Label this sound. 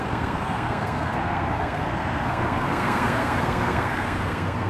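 road traffic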